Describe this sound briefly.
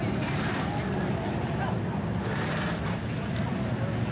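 Hobby stock race car engines running on a dirt oval, a steady low rumble with a few brief swells as cars pass, heard from the grandstand.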